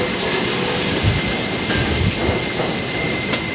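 Steady tropical-storm rain hissing down on garden foliage and ground, with a few brief low rumbles in the middle.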